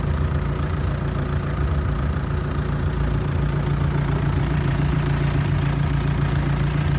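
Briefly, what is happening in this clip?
Renault 1.9 dCi (F9Q732) four-cylinder turbodiesel idling steadily, heard close up in the open engine bay.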